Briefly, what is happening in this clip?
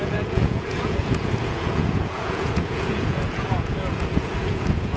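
Wind rushing over the microphone of a camera mounted on a road bike riding at about 35 km/h, a steady rumbling buffet with no let-up.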